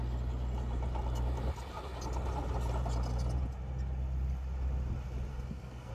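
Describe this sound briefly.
Diesel engine of heavy earthmoving equipment running steadily.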